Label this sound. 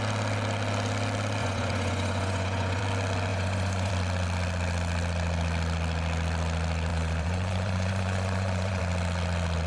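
tractor engine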